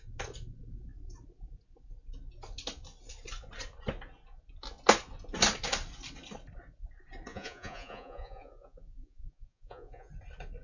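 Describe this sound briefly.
A cardboard box and its packaging being handled and opened.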